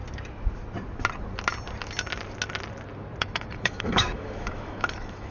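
Irregular light metallic clicking and jingling, with a thin high ringing, as the wire-linked bolt caps on a car's alloy wheel are handled and pulled off; a louder knock comes about four seconds in.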